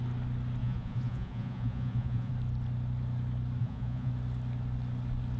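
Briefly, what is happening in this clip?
Boat engine running with a steady low drone and a faint throb underneath.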